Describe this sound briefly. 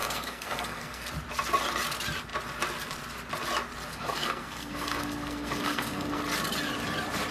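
Pattering, scuffling and rustling as a cat pounces and swats at a Da Bird feather wand toy on a concrete floor.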